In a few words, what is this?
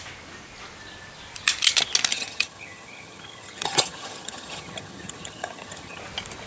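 wire cutters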